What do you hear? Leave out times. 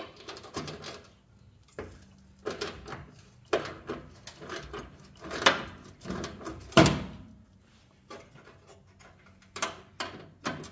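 Hand socket ratchet clicking as half-inch bolts are backed out of a Jeep inner fender panel, in uneven runs with knocks and pauses.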